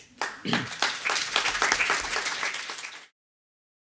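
Audience applauding, starting about half a second in and building quickly, then cut off suddenly a little over three seconds in.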